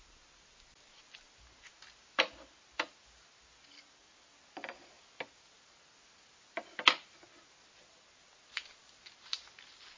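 Wooden serving boards being set down one at a time on a wooden table: a series of separate sharp wooden knocks and clacks, spaced irregularly, the loudest a little past the middle.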